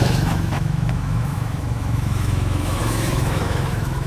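A small engine running steadily at low speed, giving an even low hum with a fine rapid pulse.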